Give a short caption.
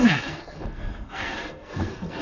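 Two short grunts of effort, falling in pitch, from an angler straining against a hard-running fish on the rod, over a steady haze of wind and water noise.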